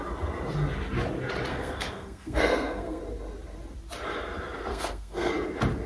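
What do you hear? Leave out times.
A man catching his breath after a circuit of bodyweight exercises: faint, slow breaths.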